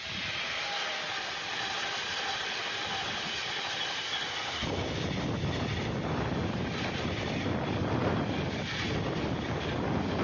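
Class 186 electric locomotive running through at speed with a high whine, then a long rake of bogie tank wagons rolling past close by. From about halfway through, the wagons' wheels make a heavy rumble with irregular clattering over the rail joints.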